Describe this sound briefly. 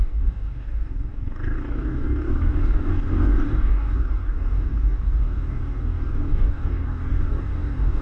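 BMW air-cooled boxer twin motorcycle engine running under way.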